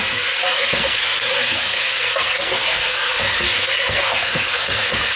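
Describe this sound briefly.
Raw chicken pieces sizzling steadily as they fry in hot oil in a metal pot, with a metal spoon knocking and scraping against the pot as they are stirred. This is the first fry, meant to cook off the chicken's water.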